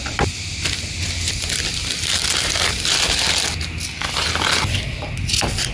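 Plastic zip-top bags crinkling in the middle as crackers are put in, with a sharp knock of a knife against a plastic cutting board near the start and another near the end as food is sliced.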